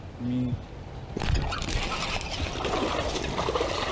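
A sharp knock about one and a half seconds in, then a hooked bass splashing at the surface beside the boat as it is brought in to be landed.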